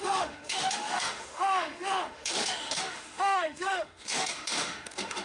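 Football supporters chanting and shouting in rhythm, with sharp hits punctuating the shouts. Late on, the hits come thicker and the voices thin out.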